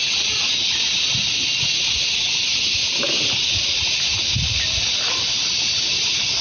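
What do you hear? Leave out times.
A steady high-pitched hiss, like a constant outdoor insect chorus or recording hiss.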